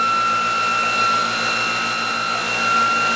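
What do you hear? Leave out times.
Electric motor test rig spinning its rotor at steady speed: a constant high-pitched whine over a low hum.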